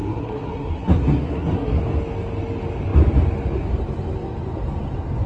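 Tokyo Metro 15000 series subway train running, heard from inside the car: a steady low rumble with a couple of thumps from rail joints and a steady whine. Near the end the whine of the Mitsubishi IGBT VVVF traction system rises in pitch as the train picks up speed.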